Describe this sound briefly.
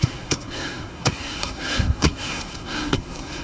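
A hand digging tool scraping and knocking against soil as ground is cleared.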